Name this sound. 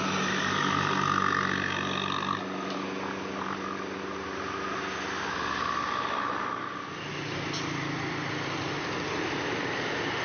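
bus engine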